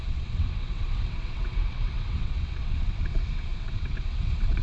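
Wind buffeting the camera microphone over the steady rolling noise of longboard wheels on asphalt at downhill speed.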